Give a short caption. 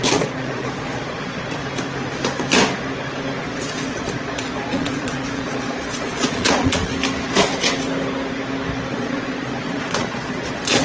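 Utility knife slitting and ripping a parcel's woven plastic sack wrapping and packing tape: irregular bursts of sharp clicks and scratchy tearing.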